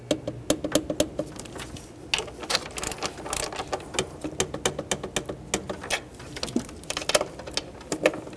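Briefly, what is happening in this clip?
Ratchet wrench clicking in quick runs, with short pauses, as the throttle body's 10 mm mounting bolts are run down and tightened.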